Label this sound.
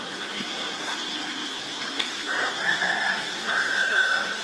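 rooster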